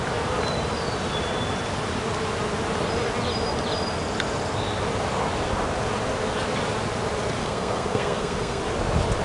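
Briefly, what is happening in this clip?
Honeybee colony humming steadily in an open hive, worker bees buzzing over the frame tops.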